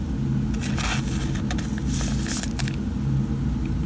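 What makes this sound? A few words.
trading card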